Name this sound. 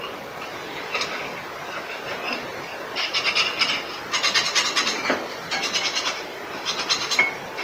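scraping tool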